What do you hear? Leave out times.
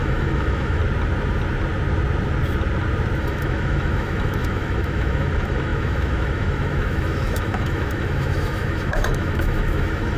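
Steady low machine hum throughout.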